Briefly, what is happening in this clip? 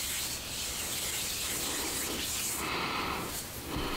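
Soft, faint rubbing of hands.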